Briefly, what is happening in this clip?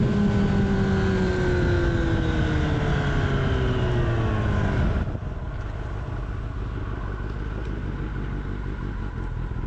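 Kawasaki ZX-10R inline-four through an Austin Racing aftermarket exhaust, ridden in traffic.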